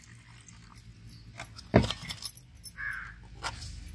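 Clear plastic dome lids clicking and knocking onto plastic cups, with one sharp knock about two seconds in. A crow caws once about three seconds in.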